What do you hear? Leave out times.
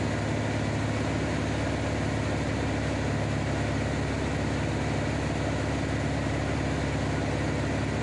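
Van's RV-7A light single-engine propeller plane in flight: a steady, unchanging drone of engine and propeller with rushing air.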